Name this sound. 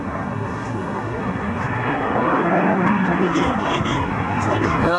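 jet airliner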